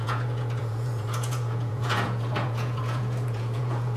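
Soft rustling and light knocks of an ear candle and its drip-guard pan being handled as they are taken off the head, over a steady low hum.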